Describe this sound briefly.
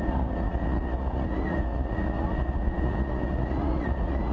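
Off-road rally car's engine running hard on a special stage.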